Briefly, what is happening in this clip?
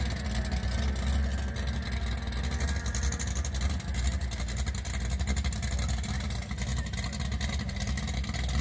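Drag-race car's engine idling loudly, a steady deep rumble.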